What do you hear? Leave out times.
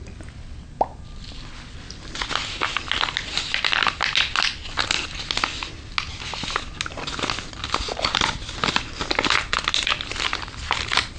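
Close-miked crinkling and tearing of product packaging: a few scattered soft clicks.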